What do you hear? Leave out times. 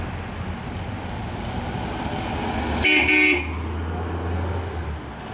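Classic cars driving past one after another, their engines running.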